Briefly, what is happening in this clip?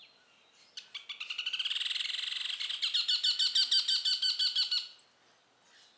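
Lineated woodpecker calling.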